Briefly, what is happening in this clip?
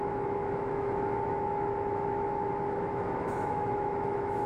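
A machine running steadily: a constant hum on two even tones over a rushing noise, with no change in speed.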